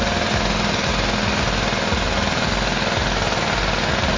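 Boat motor running steadily, a low rapid throbbing engine note.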